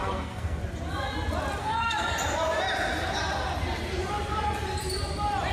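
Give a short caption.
Basketball game in a gym: a ball bouncing on the hardwood court amid indistinct shouting from players and spectators.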